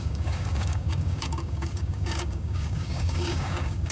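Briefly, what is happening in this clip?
Small, scattered clicks and light scrapes as a Ford FMX automatic transmission's filter and its retaining clip are pushed and snapped into place on the valve body by hand, over a steady low rumble.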